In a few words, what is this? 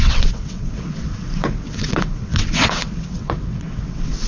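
embroidery thread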